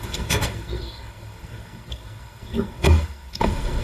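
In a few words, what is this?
pliers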